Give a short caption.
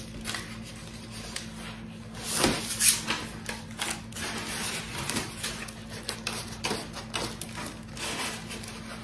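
Rustling and crinkling of a rolled diamond-painting canvas and its plastic cover film being unrolled and handled.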